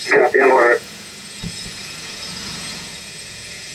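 A brief male voice reply of a second or less on the launch control radio loop, followed by faint steady hiss.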